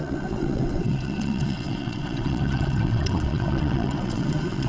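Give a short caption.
Muffled underwater noise during a scuba dive: a steady rushing, gurgling wash of water, mostly low in pitch.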